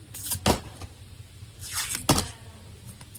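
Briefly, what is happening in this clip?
Pokémon trading cards being flipped through one at a time.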